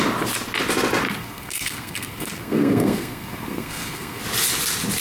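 Paper slips being handled and laid on a table: soft scattered crinkles and light taps of paper, with a slightly fuller rustle about two and a half seconds in.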